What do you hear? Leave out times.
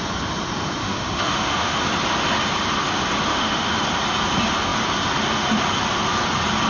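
Steady hum of factory machinery with a low drone.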